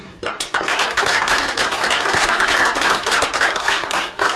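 Audience applauding: many people clapping, starting suddenly and beginning to thin out near the end.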